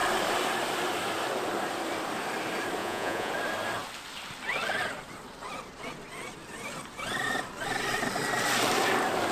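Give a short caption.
Electric motor whine of an RC monster truck driving hard through muddy puddles, with a rising whine as it speeds up and the hiss of tyres throwing spray.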